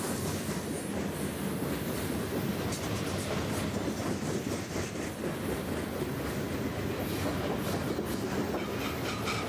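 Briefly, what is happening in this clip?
Loaded centerbeam lumber flatcars of a freight train rolling past close by, steel wheels clattering steadily over the rail joints.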